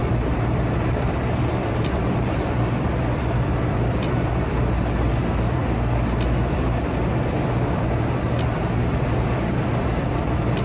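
Steady low rumble of background noise, with faint ticks about every two seconds.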